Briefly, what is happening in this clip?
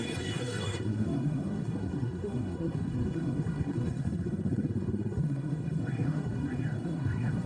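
Motorcycle engines of a riding column running steadily.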